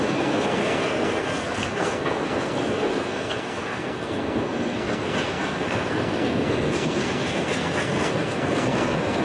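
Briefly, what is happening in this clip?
Freight cars of a long, heavy mixed-freight train rolling slowly past close by, steel wheels clicking steadily over the rail joints. The cars are a mix of flatcars, boxcars, covered hoppers and tank cars, with the train working slowly upgrade.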